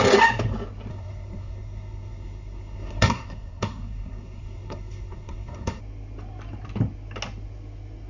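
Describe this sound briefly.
Sharp plastic clicks and knocks from a toy spaceship being handled.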